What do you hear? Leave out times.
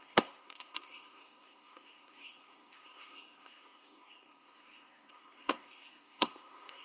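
Hatchet chopping into a damp, partly rotten ash log to split it into kindling.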